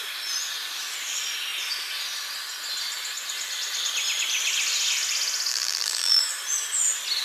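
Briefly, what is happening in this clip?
Woodland songbirds singing, several overlapping songs and sharp chirps that swell and fade in waves over a faint steady hiss.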